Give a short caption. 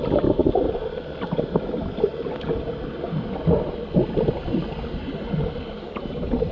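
Muffled underwater sound picked up by a camera below the surface: gurgling, sloshing water with scattered small pops and clicks over a steady hum.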